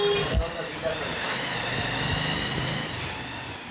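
A steady horn-like toot that cuts off about half a second in, then a single sharp low thump, over a steady background murmur.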